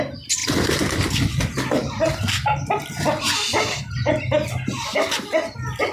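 Aseel chickens clucking in short, repeated notes, with scratchy clicks throughout. There is a brief rush of noise about half a second in.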